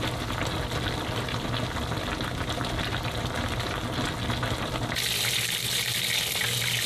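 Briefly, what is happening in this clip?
Thin-sliced beef sizzling as it fries in a pan and is turned over.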